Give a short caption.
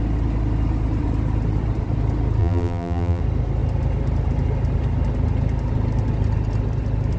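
Truck engine running steadily while the truck drives along a dirt road, heard from inside the cab.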